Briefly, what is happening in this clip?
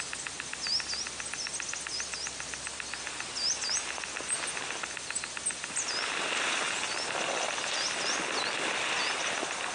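Wild songbirds in pine trees: many short high chirps and calls throughout.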